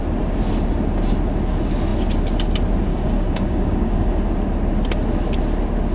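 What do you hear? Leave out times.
Blizzard wind buffeting the microphone.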